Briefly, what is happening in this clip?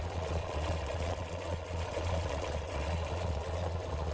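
Buell XB9S Lightning's air-cooled 45-degree V-twin engine idling steadily, with no revving.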